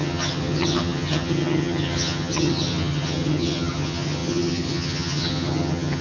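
Pigeons cooing over and over in short low phrases, with small birds chirping high above them.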